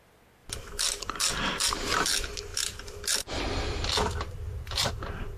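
Quarter-inch ratchet clicking in repeated short strokes as the thermostat housing bolts are run down and tightened; it starts about half a second in.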